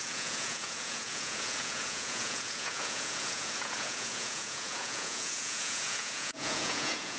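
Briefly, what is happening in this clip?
Oil sizzling in a large pilaf kazan.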